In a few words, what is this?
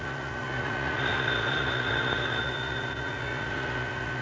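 electrical hum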